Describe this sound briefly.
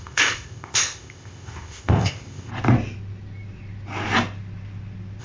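Handling noise from a two-cylinder car tyre air compressor that is switched off and being turned over and set down by hand: scattered knocks and clicks of its plastic housing, metal handle and hose.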